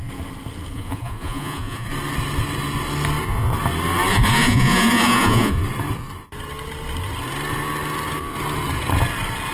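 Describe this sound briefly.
Ski-Doo mountain snowmobile's two-stroke engine revving up and down as the sled works through deep powder, its pitch repeatedly rising and falling.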